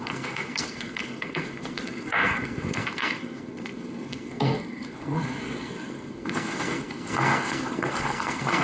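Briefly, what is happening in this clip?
Handling noise from a plastic laptop power adapter and its cord on a table: scattered clicks, taps and a few sharp knocks.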